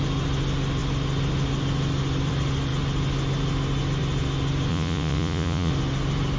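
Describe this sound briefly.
Helicopter engine and rotors running steadily: a constant loud drone with a strong low hum that does not change.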